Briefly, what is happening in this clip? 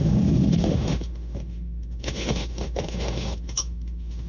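Cardboard shipping box being opened by hand: packing tape slit with a box cutter and torn away.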